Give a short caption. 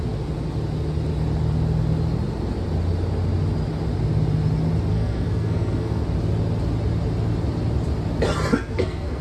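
Inside a New Flyer XDE40 hybrid diesel-electric bus under way.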